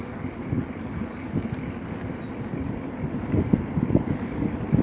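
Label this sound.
wind noise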